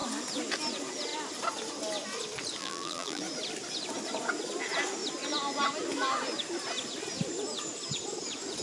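A crowd of feral pigeons cooing, with many quick, high, falling chirps from other birds all through.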